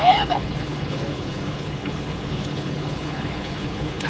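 Steady low hum of the steamship SS Alpena's machinery as she passes close by. Near the start there is a brief high call that rises and falls.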